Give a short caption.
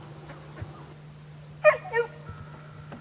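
Ducks quacking: scattered quacks.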